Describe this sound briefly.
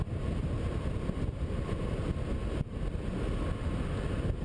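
Car driving at speed, heard through a bumper-mounted action camera: a steady, heavy low rumble of road and wind noise, dipping briefly a few times.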